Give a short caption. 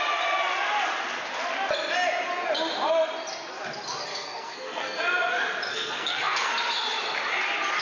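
Game sound of a basketball game in a large gym: a ball bouncing on the hardwood floor again and again, under the indistinct shouts and chatter of players and spectators.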